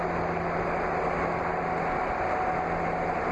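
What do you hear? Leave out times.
Vehicles at highway speed.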